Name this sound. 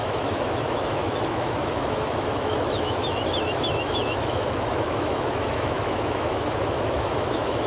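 outdoor ambience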